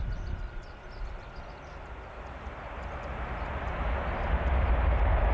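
Boeing 767 jet engines on the runway after touchdown: a faint whine falling in pitch, then a broad roar building from about halfway through. Gusty wind rumbles on the microphone.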